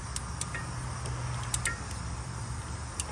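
Hand ratchet clicking in short groups of a few clicks as it runs in a starter mounting bolt, over a steady low hum.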